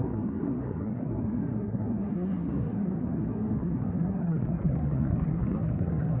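Falcon 9 first stage's nine Merlin 1D engines climbing away after liftoff: a steady low rumble that grows slightly louder, with a faint crackle coming in about halfway. The engines are running normally, with stage 1 propulsion called nominal.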